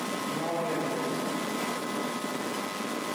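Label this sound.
voice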